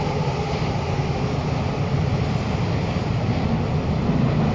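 Steady interior running noise of a Kawasaki-CRRC Sifang CT251 metro train travelling through a tunnel: a loud low rumble of wheels on rail with a hiss over it and a faint motor hum that fades away. The next car has bad flat wheels, which the uploader says can be heard on this run.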